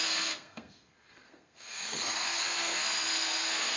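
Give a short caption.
Cordless drill spinning a countersink bit into fiber cement backer board, pre-countersinking a screw hole so the screw head will sit flush.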